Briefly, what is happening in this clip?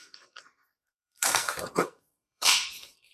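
Packing tape being peeled and ripped off a cardboard box: a string of short tearing bursts with a few light crackles between them.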